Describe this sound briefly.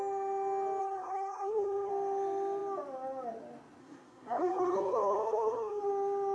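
Pet dog howling.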